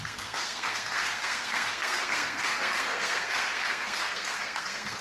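Audience applauding: a dense patter of many hands clapping that tails off near the end.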